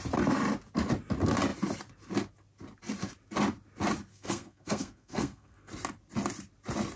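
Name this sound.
brush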